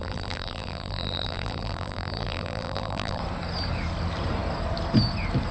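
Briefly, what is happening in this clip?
Double-bladed paddle dipping and pulling through calm water as a wooden strip-built kayak is paddled.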